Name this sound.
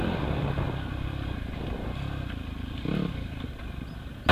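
dirt bike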